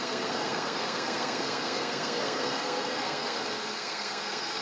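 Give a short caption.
Ford 4.2-litre V6 engine of a 2001 F-150 running, its revs raised gradually by opening the throttle plate by hand.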